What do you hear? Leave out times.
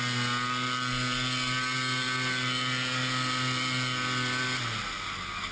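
Vintage racing snowmobile's two-stroke engine heard from the rider's helmet.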